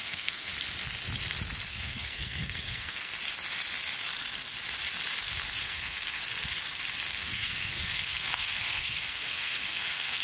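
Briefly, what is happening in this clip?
Food frying over high heat.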